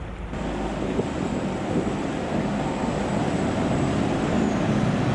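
A Thames Clippers Uber Boat catamaran passing on the river: a steady rush of engine and water that grows louder about half a second in, with a thin high whine that dips in pitch about four and a half seconds in.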